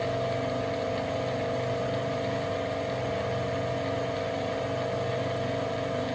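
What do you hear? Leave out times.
Metal lathe running with its three-jaw chuck spinning: a steady mechanical hum with a pitched whine.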